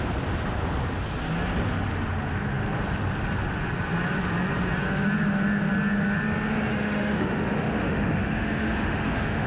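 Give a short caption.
Snowmobile engine running steadily as the sled cruises along a snow trail.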